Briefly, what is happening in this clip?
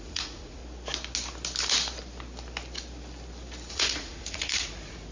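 Foil tea-bag sachets crinkling and rustling as gloved hands handle them, in scattered short crackles and sharp ticks. A faint steady low hum runs underneath.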